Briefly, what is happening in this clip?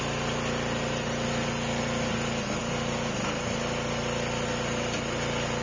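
Tapioca dough mixer running, its motor and paddle churning thick flour dough with a steady mechanical hum.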